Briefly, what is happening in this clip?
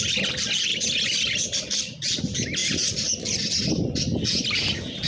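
A flock of budgerigars chirping and warbling continuously in a dense, overlapping chatter.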